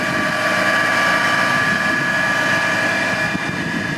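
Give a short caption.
Truck engine running with the hydraulic pump of an Altec bucket-truck boom, a steady whine with small shifts in pitch, while the boom is operated.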